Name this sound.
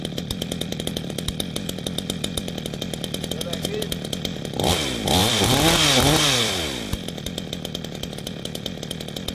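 chainsaw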